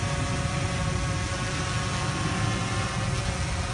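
Quadcopter drone hovering: a steady propeller hum made of several even tones, over a low rumble.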